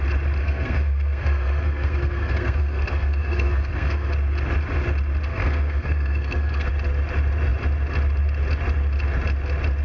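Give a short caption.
Ultralight aircraft in flight: loud, steady wind buffeting on the onboard camera's microphone over the drone of the engine and propeller.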